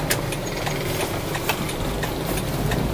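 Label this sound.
turn signal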